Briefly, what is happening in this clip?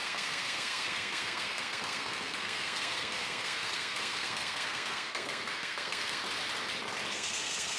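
A long Diwali firecracker string (a ladi) going off in one rapid, unbroken rattle of bangs.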